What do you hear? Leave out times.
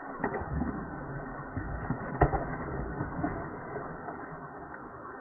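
A hooked wallago catfish thrashing and splashing at the water's surface as it is played on a spinning rod.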